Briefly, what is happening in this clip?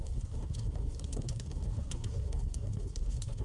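Small fire of crumpled paper burning, with irregular sharp crackles over a low steady rumble.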